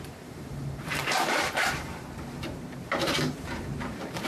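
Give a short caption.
Short scratchy strokes of a hand-held grooming tool being pulled through a Scottish terrier's coat, a dozen or so at uneven intervals.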